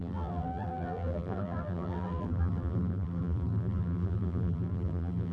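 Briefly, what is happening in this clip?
Steady, loud rumble of traffic and outdoor noise.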